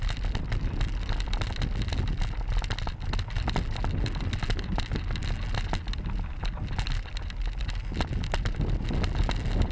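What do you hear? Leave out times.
Mountain bike riding over a rocky dirt trail: wind buffeting the camera microphone with a low rumble, over a dense, constant rattle and crackle of the tyres and bike on stones and gravel.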